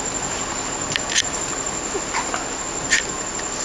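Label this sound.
insects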